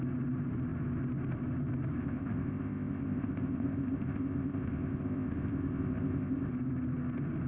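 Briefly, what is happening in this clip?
An unlimited hydroplane's Lycoming T55 turbine engine running at full racing speed, a loud, steady, even tone mixed with rushing wind and water spray from the hull, heard onboard right beside the exhaust.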